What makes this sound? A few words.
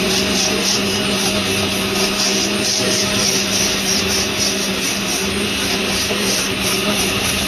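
nail drill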